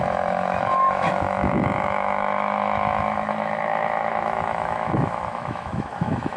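Steam locomotive hissing steam steadily as it moves slowly along the track, with a few low knocks.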